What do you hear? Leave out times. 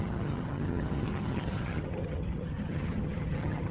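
Steady wind rushing over the microphone while a mountain bike is ridden at race speed, with even, unbroken road noise.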